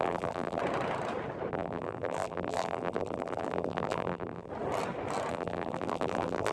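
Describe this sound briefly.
Heavy diesel truck's engine running hard under load ahead, heard from a following car together with wind and road noise.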